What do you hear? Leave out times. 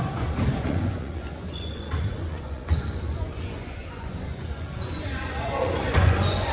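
Basketball game sounds in a large, echoing gym: a basketball bouncing on the hardwood floor among shouting voices of players and spectators.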